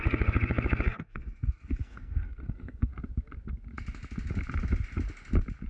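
Airsoft rifle firing a rapid full-auto burst of about a second, roughly twenty shots a second. A fainter, longer rattle of another burst follows a few seconds later, with scattered knocks of handling.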